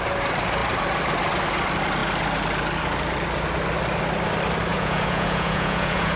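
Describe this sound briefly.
Vintage tractor engines, among them a David Brown 996 and Massey Fergusons, running steadily as the tractors drive past one after another.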